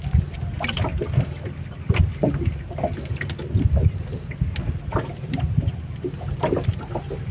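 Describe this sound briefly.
Live blue swimming crabs being handled in a plastic tub: many irregular clicks and scrapes of shells and legs knocking against each other and the plastic, over a steady low rumble.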